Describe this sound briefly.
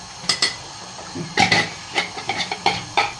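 A spoon tapping and scraping against a frying pan in a string of irregular clicks while stirring.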